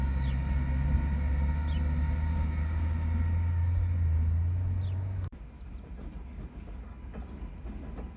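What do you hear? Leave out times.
An electric locomotive passes close by with a deep rumble and a steady, slightly falling electric whine.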